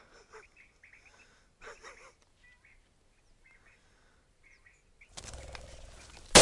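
A few faint bird chirps, then a quail flushes with a whir of wings about five seconds in. About a second later comes a single loud shot from an over-and-under shotgun.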